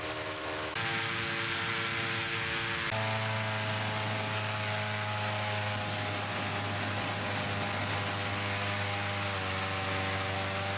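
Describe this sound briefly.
Petrol engine of a hot-air balloon inflator fan running steadily, blowing air into the envelope.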